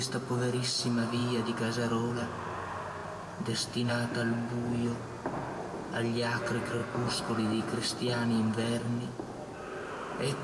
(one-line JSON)
{"title": "central pavilion, Giardini, Venice - Fabio Mauri e Pier Paolo Pasolini alle prove di Che cosa è il Fascismo 1971, 2005", "date": "2015-05-06 18:54:00", "latitude": "45.43", "longitude": "12.36", "altitude": "5", "timezone": "Europe/Rome"}